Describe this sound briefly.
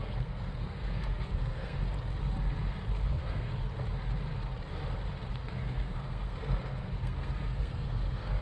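Wind rumbling on the microphone of a camera riding on a bicycle climbing a paved road, a steady low rumble.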